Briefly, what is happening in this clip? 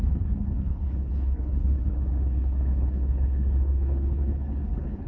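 A car being driven on an open road, heard from inside the cabin: a steady low rumble of tyres and engine that dips slightly now and then.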